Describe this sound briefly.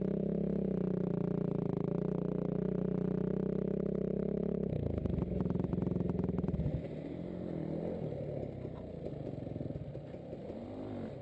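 Yamaha WR450F dirt bike's four-stroke single-cylinder engine heard close up from the rider's helmet, running at a steady pace on a trail.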